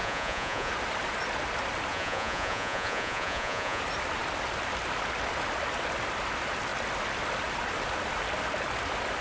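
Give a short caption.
Steady running water of a small stream, an even rushing with no separate drops or splashes.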